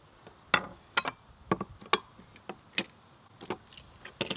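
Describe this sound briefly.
Sharp clicks and knocks of hand work at a wooden cutting board, about a dozen spaced irregularly: tin cans handled and opened with a hand can opener, and a chef's knife striking the board.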